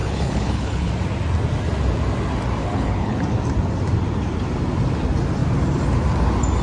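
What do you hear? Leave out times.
City street traffic: a motor vehicle's engine rumbles close by and grows louder to a peak.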